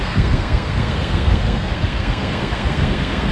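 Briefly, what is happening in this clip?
Atlantic surf breaking and washing over the rocks at the foot of a sea cliff, mixed with wind buffeting the microphone.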